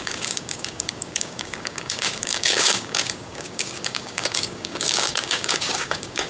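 Crinkling and tearing of a foil Pokémon booster pack wrapper being handled and opened, a run of small crackles with a couple of louder rustles.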